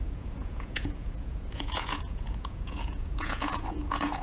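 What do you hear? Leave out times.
Close-up chewing and crunching of buttered toast with jam: irregular crisp crunches and mouth sounds.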